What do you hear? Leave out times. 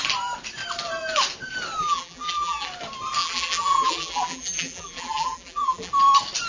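43-day-old Rhodesian Ridgeback puppies whimpering and yipping as they play.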